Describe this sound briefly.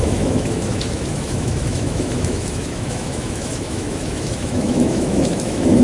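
Thunderstorm: steady rain with fine drop patter, under repeated rolls of thunder that swell and fade.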